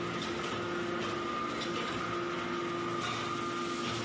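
Briquetting press running in a factory: a steady machine hum with a constant high whine over a broad din, and a few faint knocks.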